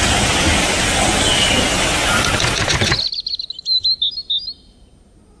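Artificial waterfall splashing steadily, with a few sharp clicks about two and a half seconds in. About halfway it cuts off abruptly, leaving a few short high chirps and then near silence.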